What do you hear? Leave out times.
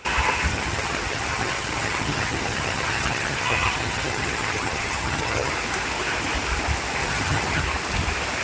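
Heavy rain and rainwater running in a steady rush as it cascades down a long flight of stone steps.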